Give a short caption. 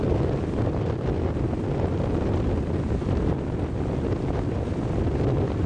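Wind buffeting the microphone with a steady low rumble, over the wash of small waves lapping onto a sandy shore.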